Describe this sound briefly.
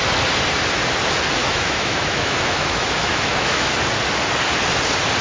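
Large ocean surf breaking, a steady rush of white water, with three brief low thumps.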